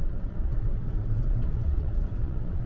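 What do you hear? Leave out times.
Toyota FJ Cruiser's 4.0-litre V6 and tyres making a steady low rumble while driving at moderate road speed.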